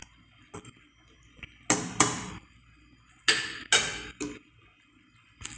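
A metal spoon scrapes and knocks against an aluminium pot of thick, simmering canjica in a few separate stirring strokes. Near the end come short clinks as it is set down on a ceramic plate.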